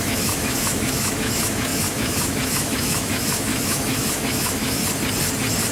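Printing press running, a steady mechanical hiss and clatter with a fast, even beat of short strokes.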